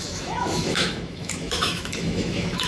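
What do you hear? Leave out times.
Close-miked chewing and wet mouth noises of a person eating dal bhat.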